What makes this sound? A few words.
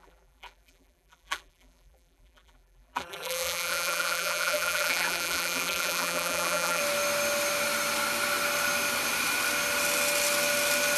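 vacuum cleaner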